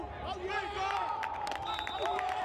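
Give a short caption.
Several voices of players and onlookers shouting and calling out across an indoor turf field, with some held calls, over scattered sharp knocks.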